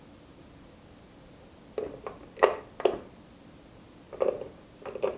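AA batteries being pressed into the plastic battery holder of a Cheerson CX-20 radio controller: short plastic clicks and knocks in two clusters, about one and a half seconds in and again about four seconds in.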